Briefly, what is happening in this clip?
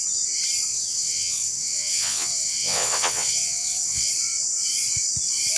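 Insect chorus.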